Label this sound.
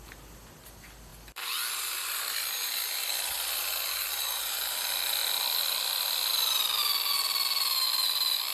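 electric drill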